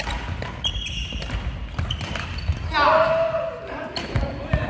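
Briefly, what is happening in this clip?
A badminton rally: rackets hitting a shuttlecock in irregular sharp smacks, with players' feet on the wooden court floor.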